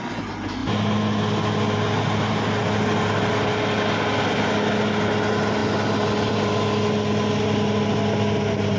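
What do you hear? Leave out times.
Caterpillar D6R XL bulldozer's diesel engine running steadily as the dozer pushes soil and vegetation with its blade.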